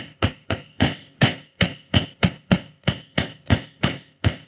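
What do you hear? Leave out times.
A mallet striking a stitching chisel to punch stitching holes through leather wallet panels.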